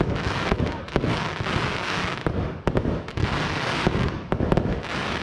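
Fireworks display: about eight sharp bangs of shells firing and bursting, over a dense, steady crackle from glittering crackling-star bursts.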